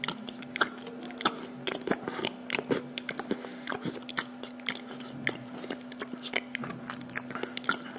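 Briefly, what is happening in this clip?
A person chewing and biting into a slice of pizza close to the microphone: many small, irregular mouth clicks and soft crunches of crust. A steady low hum runs underneath.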